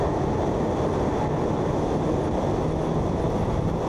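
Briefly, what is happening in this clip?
Onboard sound of a Bonestock race car at speed on an oval: a loud, steady rumble of engine, wind and road noise.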